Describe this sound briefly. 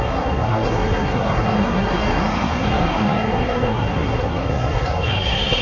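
Yamaha R15M motorcycle's single-cylinder engine rising and falling in pitch as it accelerates and eases off, with wind rushing over the microphone.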